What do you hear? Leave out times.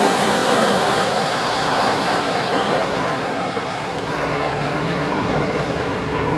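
GAZ-66 army truck's engine running as the truck drives up close.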